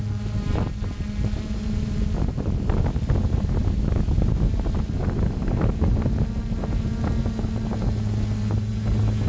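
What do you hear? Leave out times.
A radio-controlled model aeroplane's motor and propeller drone steadily, heard from the camera on board, with wind rushing over the microphone.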